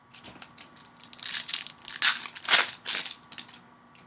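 Foil wrapper of a Prizm basketball card pack crinkling and tearing as gloved hands handle and rip it open, in a run of crackly rustles that is loudest in the middle.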